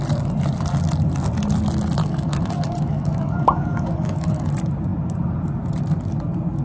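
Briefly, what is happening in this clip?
Thin plastic bread wrapper crinkling as a bun is handled and torn open inside it, over a low steady hum.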